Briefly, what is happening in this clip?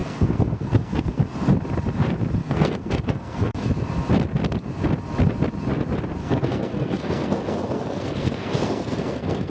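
Gusty wind buffeting the microphone, a loud rumbling rush that rises and falls with the gusts.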